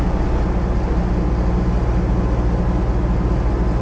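Semi truck's diesel engine running steadily at highway cruising speed, with tyre and road noise, heard inside the cab.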